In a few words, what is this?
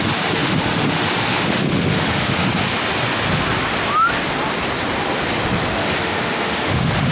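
wind noise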